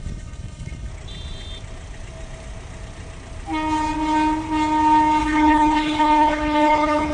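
Indian Railways locomotive air horn: a brief note at the start, then one long steady blast from about three seconds in, over the low rumble of the passing train.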